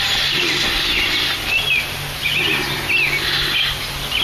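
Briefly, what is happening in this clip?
Small birds chirping again and again in short calls, over a steady low background hum.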